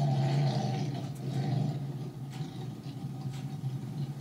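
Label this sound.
boat engine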